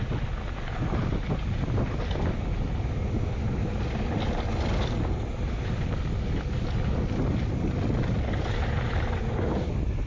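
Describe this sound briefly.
Mountain bike riding fast downhill: wind buffeting the camera microphone over the rattle and knocks of the bike on the trail.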